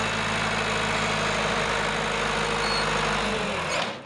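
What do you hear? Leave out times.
Perkins A4.248 four-cylinder diesel of a 1994 Massey-Ferguson 50EX tractor running steadily.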